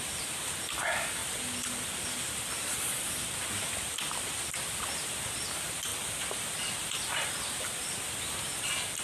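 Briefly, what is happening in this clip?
Someone eating raw green lime: sharp, crisp crunches and mouth clicks scattered through.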